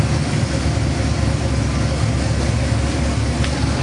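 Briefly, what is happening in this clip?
Whipple-supercharged Ford 7.3L Godzilla V8 running on an engine dynamometer.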